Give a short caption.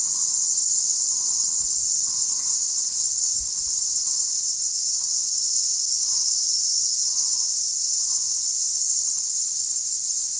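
Dense, steady, high-pitched insect chorus.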